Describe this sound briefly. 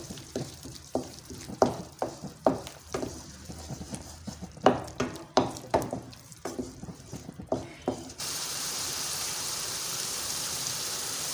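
Tomato sauce cooking in a frying pan, stirred with a wooden spoon: scrapes and knocks of the spoon against the pan.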